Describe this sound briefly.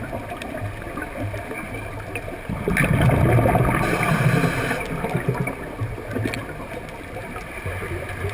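Scuba diver's regulator breathing heard underwater.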